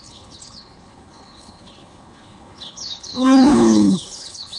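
Small birds chirping steadily. About three seconds in, a loud, drawn-out vocal cry lasting about a second.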